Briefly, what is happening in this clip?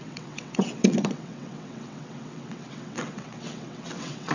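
Small clicks, taps and knocks of hand work on an extension cord at a bench vise: a knife being handled and put down and the cord's rubber jacket being twisted and pulled off.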